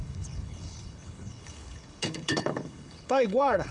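A small fish splashing as it is pulled out of the lake on a pole line: a quick cluster of sharp splashes a little past halfway, over a low steady rumble.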